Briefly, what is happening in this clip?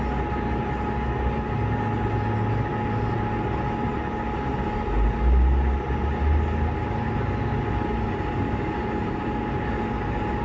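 Large boring machine's long boring bar turning in its outboard support bearing while cutting, a steady machine noise with a constant high whine and a low rumble.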